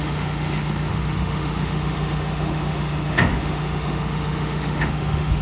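Steady low mechanical hum, with a few short knocks from a machine being lifted into the back of a van; the loudest knock comes about halfway through.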